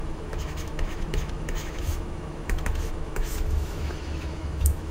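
Stylus writing by hand on a tablet: an uneven run of light ticks and short scratches over a low hum. It cuts off suddenly near the end.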